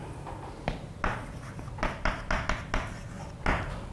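Chalk writing on a blackboard: a string of short, sharp taps and brief scratches as a few words are written, most of them close together about two to three seconds in.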